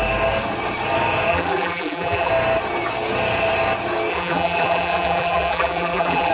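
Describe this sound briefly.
HBS-250B electric meat-and-bone band saw running with a steady whine as its blade cuts through large beef humerus marrow bones.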